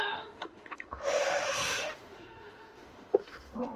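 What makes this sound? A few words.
sniffing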